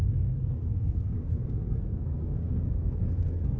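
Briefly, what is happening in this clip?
Car cabin noise while driving: a steady low rumble of engine and tyres on the road, heard from inside the car.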